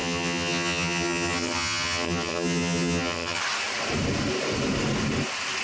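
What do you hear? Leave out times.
Truck driving at speed: steady engine and road rumble.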